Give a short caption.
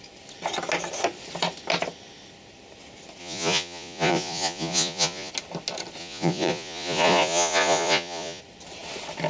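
Hand work on a wooden bench: small wooden pieces knocking and clicking as they are handled and set down, and plastic one-handed quick-release bar clamps ratcheting shut around them. The clicks and knocks come in irregular clusters with short pauses between.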